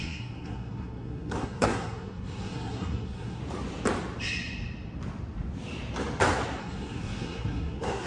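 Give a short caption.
Squash rally: the ball is struck by racket strings and smacks off the walls in quick succession, each hit ringing with the court's echo. Short high chirps between the hits are sports shoes squeaking on the hardwood floor.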